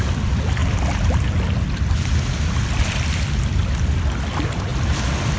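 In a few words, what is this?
lake waves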